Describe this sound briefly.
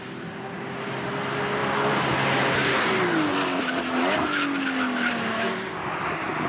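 Sports and racing cars running hard up a hillclimb course, engines climbing in pitch and dropping back through gear changes, with a few short cracks.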